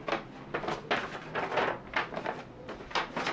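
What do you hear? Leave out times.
Sheets of paper and envelopes rustling and crinkling as they are handled and sorted at a desk, in irregular quick crackles.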